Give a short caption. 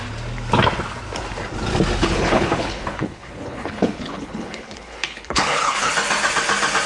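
Jeep Wrangler's engine working in low gear, its pitch rising and falling as it is throttled up and eased off while the Jeep crawls over boulders, with scattered knocks of tyres and underbody on rock.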